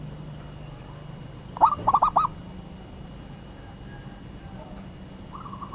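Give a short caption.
Zebra dove (perkutut) cooing.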